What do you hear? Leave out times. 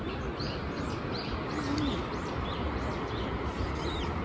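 Songbirds chirping in short, scattered calls over a steady outdoor background hiss.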